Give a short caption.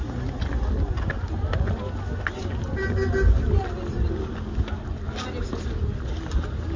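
Indistinct voices of several people talking nearby, over a steady low rumble.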